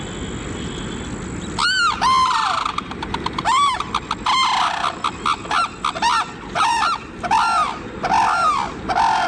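Sarus cranes calling: about one and a half seconds in, a loud series of repeated honking calls begins, about two a second, each rising and falling in pitch. The cranes are calling to one of their group that has just flown off.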